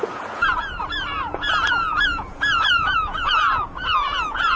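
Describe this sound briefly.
Gulls calling.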